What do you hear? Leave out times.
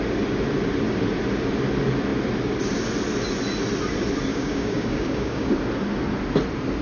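R62A subway train pulling out and running away down the track: a steady rumble.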